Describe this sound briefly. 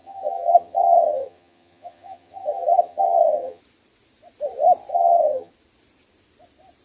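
Spotted dove (tekukur) cooing: a decoy bird's challenge call to draw a rival male.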